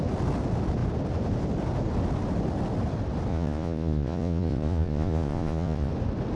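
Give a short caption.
Railroad tank cars of a freight train rolling past, a steady low rumble of wheels on rail.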